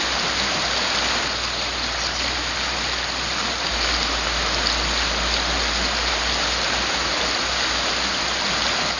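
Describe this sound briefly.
Fast-flowing creek rushing over rocks and through riffles: a steady, unbroken rush of water.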